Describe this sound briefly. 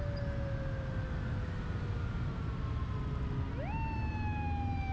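Police escort sirens wailing, several overlapping: each tone jumps up quickly.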